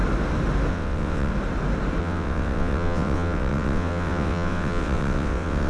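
Steady rumble of wind and traffic while riding a motorcycle through a road tunnel, strongest in the low end.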